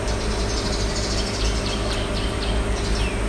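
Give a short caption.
Rabbits chewing leafy greens with faint, scattered clicks over a steady low hum.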